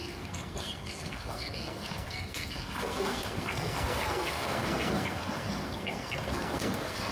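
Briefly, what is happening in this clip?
Repeated short, high chirps over a steady background noise.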